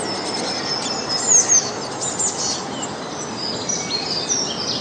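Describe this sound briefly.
Several small birds chirping and singing in quick, overlapping high-pitched phrases, over a steady background hiss.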